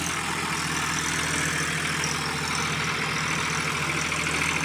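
Tractor engine running steadily with an even, unchanging beat.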